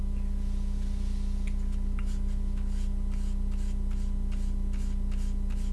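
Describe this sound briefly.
Light plastic clicks and ticks of hands handling a clear plastic keycap tray of keycaps.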